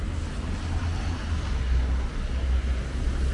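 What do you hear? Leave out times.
Road traffic passing on a wet avenue, tyres hissing on the wet road over a low rumble.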